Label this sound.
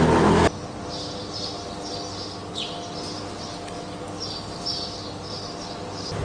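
car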